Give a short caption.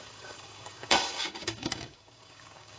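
Pot of vegetable broth boiling while hot sautéed vegetables are tipped into it from a frying pan.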